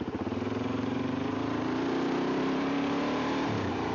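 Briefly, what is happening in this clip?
2005 Suzuki DRZ400SM's single-cylinder four-stroke engine pulling hard as the motorcycle accelerates.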